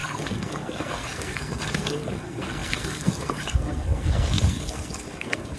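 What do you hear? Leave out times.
Water splashing and lapping around a canoe being paddled across calm sea, many small irregular splashes over a steady low hum.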